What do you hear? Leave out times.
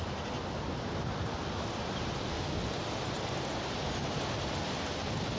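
Wind buffeting the microphone.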